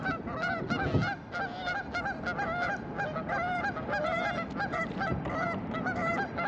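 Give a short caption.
Several Canada geese honking, many calls in quick succession.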